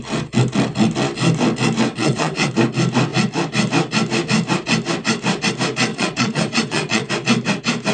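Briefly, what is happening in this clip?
The saw blade of a Leatherman Surge multitool cutting through a strip of pine with fast, even back-and-forth strokes.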